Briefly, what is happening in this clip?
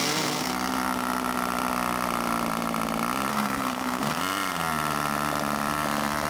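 RC model delta jet's small glow/gas engine running on the ground at a steady high speed.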